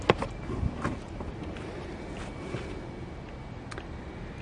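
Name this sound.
footsteps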